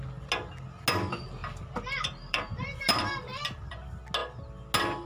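Hammer blows on a steel drift rod, seating a new bearing in the hub of a hollow-block concrete mixer: sharp metallic strikes with a short ring, about a second or two apart. Children's voices can be heard in the background midway through.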